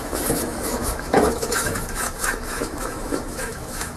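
Light metal clicks and scraping as bolts and loose parts are handled by hand on a bare steel ATV frame during disassembly, with one sharper knock about one and a half seconds in.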